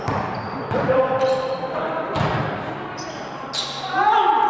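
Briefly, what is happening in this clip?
Pickup basketball in a reverberant gym.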